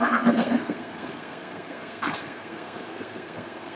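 A short animal call, about half a second long, near the start, its pitch broken into a few quick pulses. A fainter brief noise follows about two seconds in.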